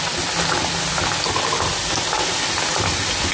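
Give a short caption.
Samosas deep-frying in hot oil in a kadhai.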